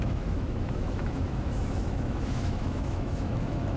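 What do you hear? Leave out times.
Car driving at low speed, heard from inside the cabin: a steady low rumble of engine and road noise, with a few faint clicks.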